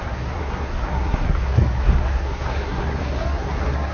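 Low, steady outdoor rumble with no clear single source.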